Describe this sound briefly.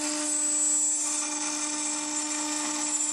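CNC router spindle at 18,000 rpm with a single-flute carbide end mill milling aluminium plate: a steady high whine over a hissing cutting noise.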